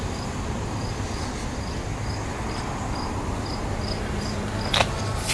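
A cricket chirping steadily, about two short high chirps a second, over a low steady rumble. A couple of sharp crackles come near the end.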